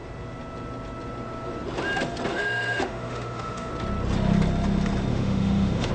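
Photocopier starting up and running: a rising mechanical whir with two short beeps about one and a half seconds in, then a louder steady low hum with clicking from about three and a half seconds in.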